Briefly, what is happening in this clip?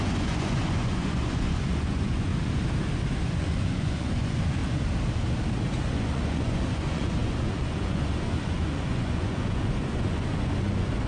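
Heavy storm surf breaking and foaming over a rocky shore: a steady, loud rush of water, with wind buffeting the microphone.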